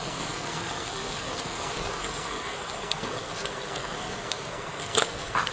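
Steady low buzzing hum in the room, with a short sharp click about five seconds in.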